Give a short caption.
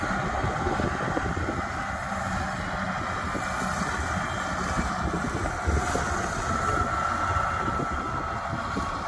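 Tractor engine running steadily as it drives a mower through standing grass, heard across the field, with wind rumbling on the microphone.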